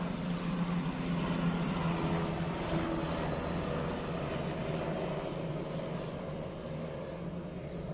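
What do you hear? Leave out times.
Small helicopter flying past and climbing away.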